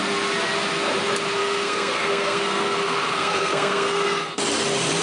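Steady whir of small electric motors with a constant hum over hall noise, typical of H0-scale model trains running on a layout. The sound breaks off for an instant about three quarters of the way through and picks up again.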